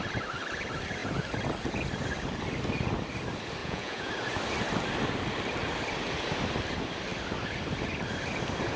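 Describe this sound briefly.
Surf washing up the beach, with wind rumbling on the microphone.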